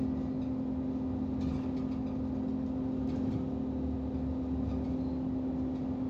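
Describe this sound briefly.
Irisbus Citelis 18 articulated bus running on its Iveco Cursor 8 natural-gas engine with Voith automatic gearbox.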